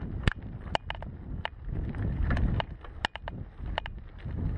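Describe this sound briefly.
Mountain bike riding over a dirt trail.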